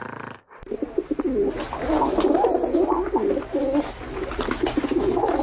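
Feral pigeons cooing repeatedly over the splashing of a fountain's water.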